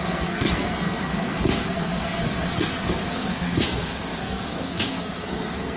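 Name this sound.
steam train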